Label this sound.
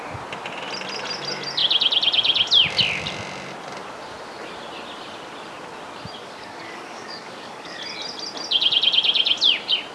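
bird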